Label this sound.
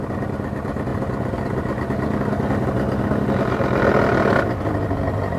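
outboard motor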